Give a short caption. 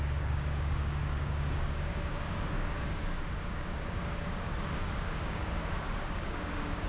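Steady cabin noise inside a city transit bus at highway speed: the engine's drone and tyres on wet pavement, with a faint whine that comes and goes.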